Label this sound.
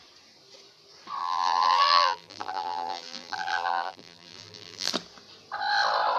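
chicken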